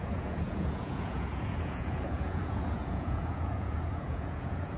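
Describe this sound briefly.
City street traffic noise: a steady wash of passing vehicles with a continuous low rumble.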